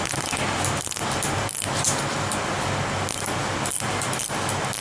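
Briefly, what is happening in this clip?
Crisp mechanical clicks from the crown of a Tudor automatic diver's watch being turned to quick-set the date.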